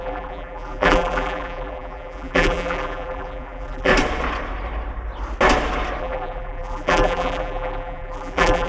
Russia, Severodvinsk - construction of buildings, the installation of piles
construction of buildings, the installation of piles
стройка, забивка сваи
recorded on zoom h4n + roland cs-10em (binaural recording)
4 January 2013